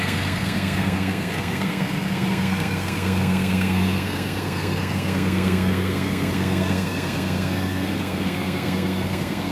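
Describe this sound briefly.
Engine of a compact tracked rice combine harvester running steadily in the field, with a higher whine above the engine hum that slowly drifts up and down in pitch.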